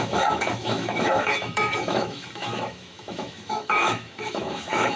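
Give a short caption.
A steel spatula scrapes and knocks against a metal karahi in irregular runs of strokes as a spice paste is stirred and fried, with the paste sizzling.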